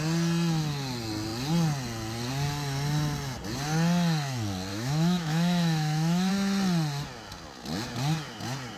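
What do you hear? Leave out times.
Two-stroke chainsaw cutting into the base of a standing tree for felling. The engine pitch sags as the chain bites into the wood and climbs again as it frees, over and over.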